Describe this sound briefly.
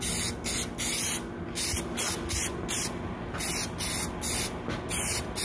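Aerosol spray-paint can hissing.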